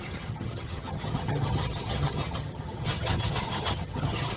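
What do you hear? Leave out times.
A nearly dry flat brush dragged over canvas in a dry-brush technique.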